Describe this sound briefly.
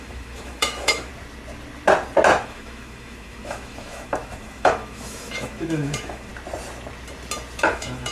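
A spoon scraping and tapping against a pot as leftover cooked rice is scooped out into a bowl: irregular sharp clicks and knocks, several of them loud.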